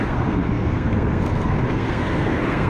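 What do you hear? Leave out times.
Wind buffeting the microphone on a moving bicycle, a steady low rumble.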